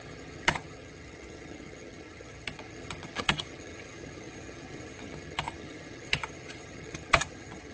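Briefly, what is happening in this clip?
Computer keyboard typing: irregular single key clicks and short runs of keystrokes.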